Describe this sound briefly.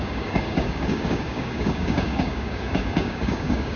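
A train running past steadily, its wheels clattering over the rail joints in a continuous run of clicks.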